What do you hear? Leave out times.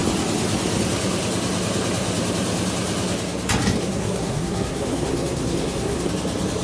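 Top-loading washing machine on its spin cycle: the drum spinning with a steady motor hum and whir.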